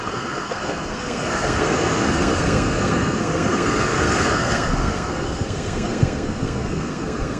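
Ocean surf washing on a beach, a steady rushing noise that swells about one and a half seconds in and eases off after the middle, with wind on the microphone.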